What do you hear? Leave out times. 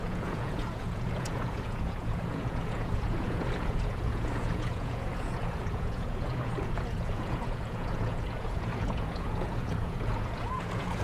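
Water rushing and lapping along the hull of a small electric boat under way, over a low steady hum.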